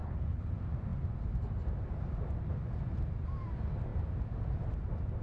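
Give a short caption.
Cabin running noise of an N700-series Shinkansen train at speed: a steady low rumble.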